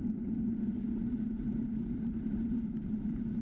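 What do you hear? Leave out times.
Steady rumble of wind and road noise picked up by a handlebar-mounted action camera on a time-trial bike rolling along asphalt, with a steady hum low in pitch.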